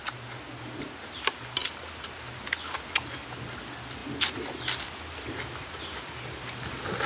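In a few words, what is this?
eating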